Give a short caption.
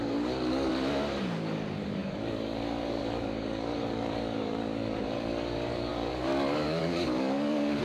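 2012 KTM motocross bike's engine revving, its pitch rising and dropping again and again as the rider works the throttle, heard from onboard with wind rushing over the microphone.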